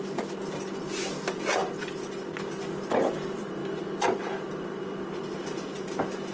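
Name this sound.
kitchenware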